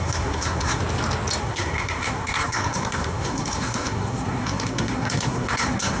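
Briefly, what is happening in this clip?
Irregular sharp metallic clicks and clinks of a socket and extension working steel lug nuts onto an alloy wheel's studs by hand.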